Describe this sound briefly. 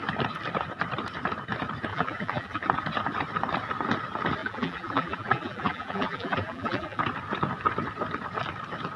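Footsteps of many marathon runners on the road surface, a dense irregular run of light footfalls, with a steady high tone underneath.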